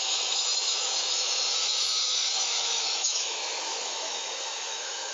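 Maktec 2000-watt electric saw with a 7-inch, 100-tooth aluminium-cutting blade, running at speed and cutting steadily through beef bone and meat.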